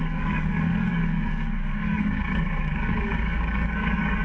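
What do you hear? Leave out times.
Valtra N101 tractor's diesel engine running steadily under way while plowing snow.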